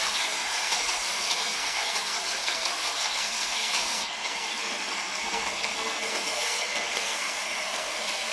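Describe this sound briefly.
Large stationary band saw running and ripping a thick wooden plank: a steady noise of the blade cutting through the wood, mostly high-pitched.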